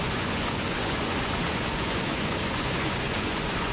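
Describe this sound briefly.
Steady rushing of a waterfall.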